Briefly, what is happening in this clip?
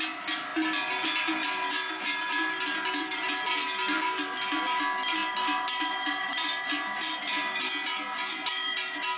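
Many large cowbells worn by a herd of walking cattle, clanking irregularly and ringing together in several overlapping tones.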